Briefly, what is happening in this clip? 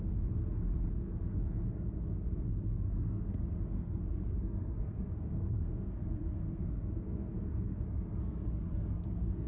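Steady road and engine rumble of a car cruising along a highway, with a few brief louder bumps.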